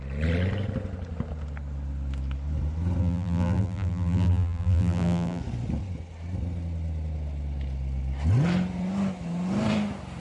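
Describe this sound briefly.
Chevrolet C7 Corvette's V8 engine running on its first drive after the rebuild: a steady idle.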